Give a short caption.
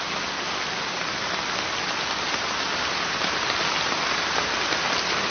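Steady rain, an even wash of falling rain with faint scattered drop ticks and little low rumble.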